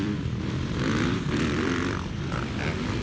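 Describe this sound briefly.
A pack of motocross dirt bikes racing past, several engines revving up and down together over a steady rumble.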